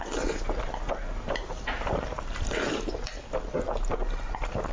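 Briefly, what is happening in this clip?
Close-miked slurping and chewing of noodles: wet sucking slurps with many small lip smacks and clicks, in repeated bouts.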